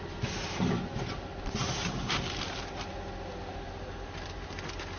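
Plastic packaging film crinkling and rustling in short irregular bursts as sealed pouches are handled, over the steady hum of a running packing machine.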